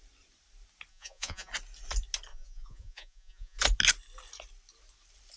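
Dry reed stalks rustling and cracking as someone pushes through a reedbed in waders: a string of irregular sharp cracks, the loudest about two seconds in and near the end, over a low rumble.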